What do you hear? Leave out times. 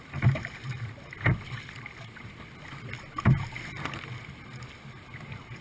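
Sea kayak moving through choppy sea, picked up on its own deck.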